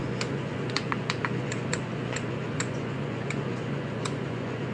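Scattered small clicks and crackles, a few a second, as a vape mod with a mesh tank is drawn on, over a steady low hum.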